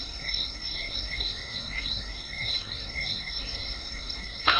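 Nature-ambience chirping, about three short chirps a second, over a steady high insect-like drone. Near the end, one quick falling whoosh sweeps from high to low and is the loudest sound.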